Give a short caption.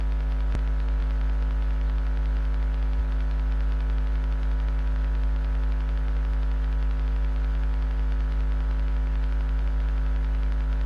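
Steady electrical hum with a stack of even overtones and a light static hiss, the kind of mains hum picked up on a CCTV camera's audio feed.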